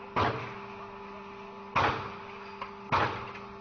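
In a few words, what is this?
hammer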